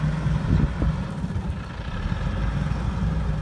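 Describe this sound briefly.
Fire truck engine running steadily at a low rumble.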